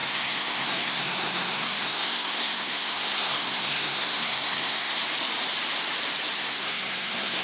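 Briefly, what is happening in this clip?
Waterfall dropping off a limestone ridge into a sinkhole.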